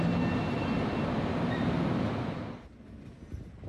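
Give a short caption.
Long Island Rail Road Bombardier M7 electric train pulling into a station platform and braking: high whining tones over rail and wheel rumble, one tone gliding down in pitch as the train slows while the noise swells.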